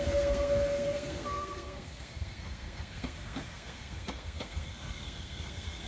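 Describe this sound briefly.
Narrow-gauge steam train rolling and clattering over the track.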